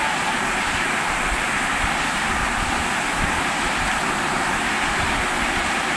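Steady background noise, a low rumble and even hiss, with the faint tail of a ringing tone dying away in the first half-second.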